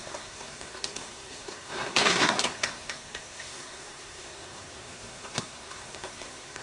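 Kittens' claws scratching and ticking on the fabric seat of an office chair as they play, with a louder burst of scuffling about two seconds in when they tussle.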